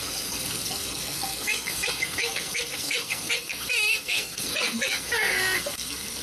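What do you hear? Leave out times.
Monk parakeet talking, a quick string of short, high-pitched mimicked words like "pretty pretty bird", over the steady hiss of a running shower.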